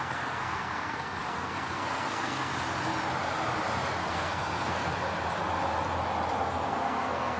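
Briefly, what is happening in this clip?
Road traffic noise: a steady rush of cars on a multi-lane road.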